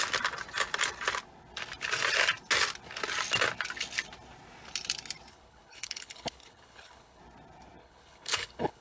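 Rustling and handling noise close to the microphone: a busy run of scraping, crinkling bursts over the first four seconds, a few fainter ones after, and one short rustle near the end.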